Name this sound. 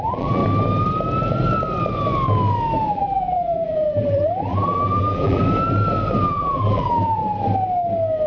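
siren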